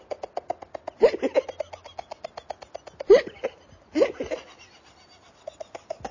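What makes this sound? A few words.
laughter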